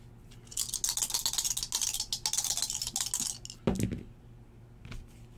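A pair of dice rattled in a closed hand, a fast clicking run of a few seconds, then one knock about three and a half seconds in as they land on the table.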